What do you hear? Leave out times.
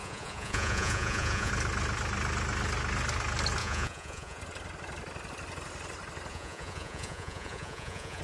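Tractor engine running steadily.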